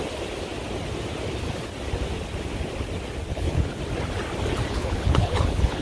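Wind buffeting the microphone over small choppy waves lapping against a rocky lake shore, with a few faint ticks.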